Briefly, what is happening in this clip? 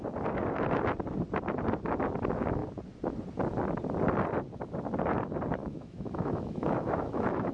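Wind buffeting the microphone heavily over the rumble of a freight train hauled by VL11 electric locomotives as it approaches and passes close by.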